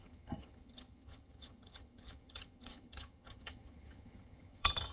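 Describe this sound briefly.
Small metallic ticks and scrapes of a precision screwdriver backing out a Phillips screw inside a hardened steel padlock's shackle hole.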